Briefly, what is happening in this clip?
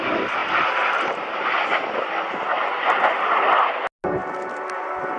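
Jet engines of Alpha Jet display aircraft passing overhead in formation: a steady rushing noise that swells and fades as they pass.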